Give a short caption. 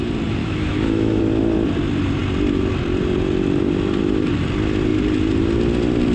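Engine of an off-road vehicle running under constantly changing throttle.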